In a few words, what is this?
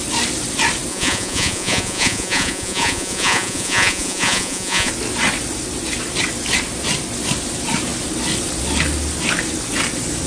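fish scaler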